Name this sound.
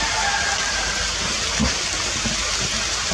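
rain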